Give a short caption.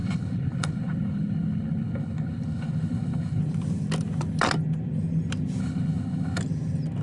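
Scattered metallic clicks and clinks of electrical wires and tools being handled while splicing wires in a box.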